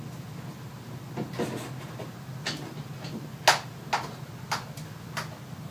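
Clamps being set and tightened on the ends of a wooden saw-sharpening vise: a series of separate knocks and clicks of metal and wood, the loudest a little past halfway.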